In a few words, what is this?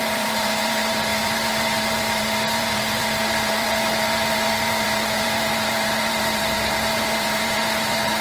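cooling fan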